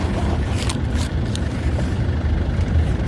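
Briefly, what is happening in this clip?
London black cab's engine idling with a steady low rumble.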